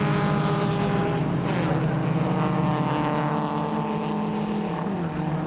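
Engines of a pack of BMW E36 Compact race cars running together, several engine notes overlapping, their pitch easing down early on.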